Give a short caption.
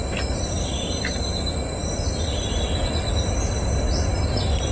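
Countryside ambience: insects giving a steady high drone, with birds chirping briefly several times over it and a low rumble underneath.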